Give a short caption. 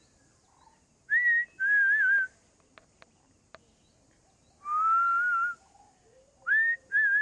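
A person whistling: short whistled phrases with sliding pitch and quick runs of rapidly repeated notes, broken by short pauses.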